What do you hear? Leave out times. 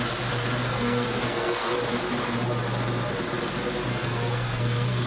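Petrol engine of a commercial walk-behind lawn mower running steadily while cutting tall, overgrown grass.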